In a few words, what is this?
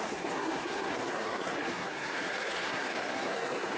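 train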